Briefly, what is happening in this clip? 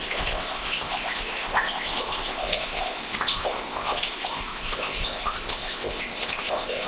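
Rain dripping and pattering: a steady hiss scattered with many small, irregular taps.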